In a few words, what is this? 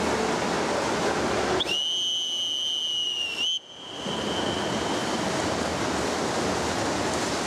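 whistle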